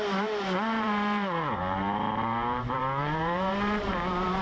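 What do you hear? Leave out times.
Wind buffeting and rumble while a shifter kart rolls.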